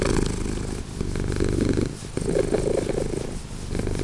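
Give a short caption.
Domestic cat purring while having his chin scratched.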